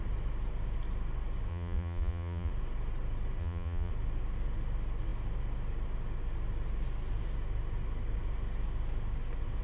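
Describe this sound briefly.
A steady, unchanging low hum with faint steady tones above it, and a few faint small clicks.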